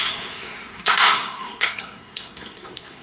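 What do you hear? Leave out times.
.22 rimfire running-target rifle firing a single shot, a sharp crack that rings off.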